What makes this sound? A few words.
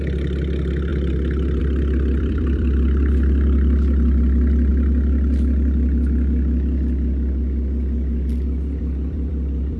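car exhaust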